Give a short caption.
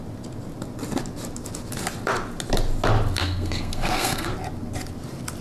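A folding knife blade slitting packing tape and scraping along a cardboard shipping box, with irregular scratches and ticks.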